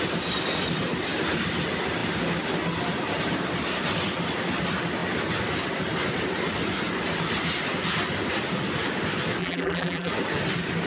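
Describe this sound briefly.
Goods train running through a station at speed: a steady loud rumble of freight wagon wheels on the rails with fast clickety-clack over the rail joints.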